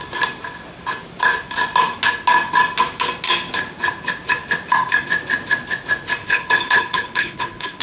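An old toothbrush scrubbing briskly around the ejectors of a Browning 325 shotgun's barrels, its bristles scraping on the metal in quick strokes, several a second. The strokes start lightly and pick up in earnest a little over a second in.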